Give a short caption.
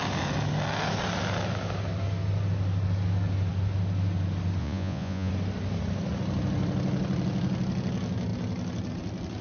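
Engines of classic cars, hot rods and custom trucks cruising slowly past one after another, the rumble swelling and fading as each goes by.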